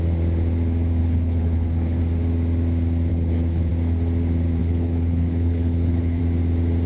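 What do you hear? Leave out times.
Cessna 172's piston engine and propeller running at takeoff power through the takeoff roll and climb-out, a loud steady drone with a deep hum, heard from inside the cabin.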